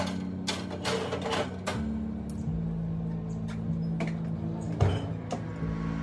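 Metal kitchen tongs clicking against a baking dish and foil-wrapped shallots and garlic on an oven rack, a series of sharp clicks and knocks. Then, a little over four and a half seconds in, a louder knock as the oven door is pushed shut.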